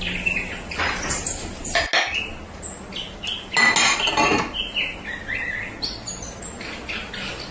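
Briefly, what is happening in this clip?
Scattered light clinks and knocks of ceramic dishes and spoons.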